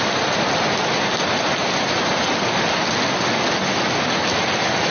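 Heavy rain pouring steadily onto trees and a flooded paved yard: a dense, even hiss of rain splashing into standing water.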